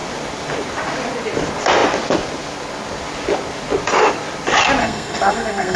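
Sounds of trays and linen cloths being handled on a bakery rack: a sharp knock about two seconds in, a smaller one right after, then brief rustles of cloth, with faint voices in the background.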